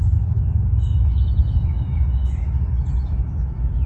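Low, uneven outdoor background rumble with birds chirping over it: many short high chirps, and a few quick falling notes near the end.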